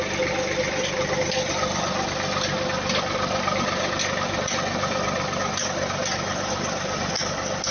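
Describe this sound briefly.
A farm tractor's diesel engine runs at a steady speed, driving the tubewell pump through its rear PTO shaft. It makes a continuous hum with small irregular clicks over it.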